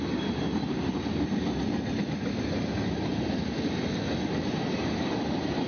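Ballast hopper cars of a freight train rolling past: a steady, loud rumble of steel wheels on rail.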